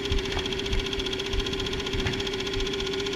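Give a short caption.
Small outboard kicker motor running steadily at trolling speed, a constant even drone.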